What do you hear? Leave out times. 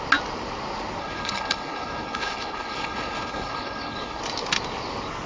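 Eggshells clicking as eggs are handled and cracked over a clay pot.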